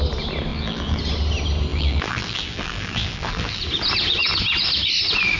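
Songbirds chirping outdoors: quick runs of short, high notes, thicker in the second half, over faint background ambience.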